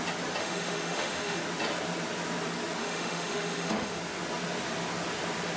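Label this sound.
wood lathe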